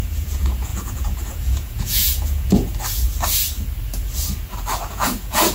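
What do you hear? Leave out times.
Sakura Pigma Micron fine-line ink pen scratching across watercolour sketchbook paper in quick, short strokes as lines are drawn.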